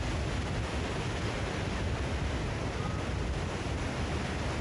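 Steady rushing noise with a low rumble, cutting off suddenly at the end.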